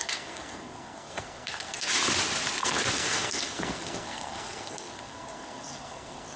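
Rustling and scuffing in leafy undergrowth, with scattered clicks and a louder stretch of rustling for about two seconds from about one and a half seconds in.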